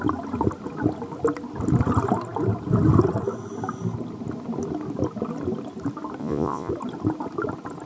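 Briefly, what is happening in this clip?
Underwater recording of scuba breathing.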